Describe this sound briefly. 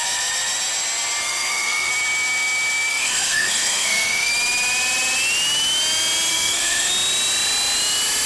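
E-Sky Honey Bee King 3 electric RC helicopter's motor and rotor, heard from a camera mounted on the helicopter. The motor spools up from a standstill.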